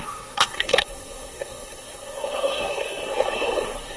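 Pool water splashing against a waterproof action camera at the surface, with a few sharp slaps in the first second. About two seconds in, a muffled underwater rushing and bubbling swells as the camera goes under, then stops just before the end.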